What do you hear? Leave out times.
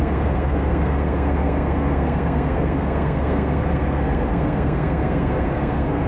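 Steady cabin noise inside an Airbus A320 in flight: a low, even drone from the engines and the air rushing past the fuselage.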